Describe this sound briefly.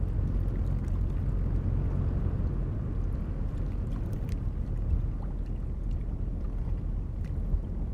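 Steady low rumble of a passing cargo ship, with the rush of its bow wave through the water.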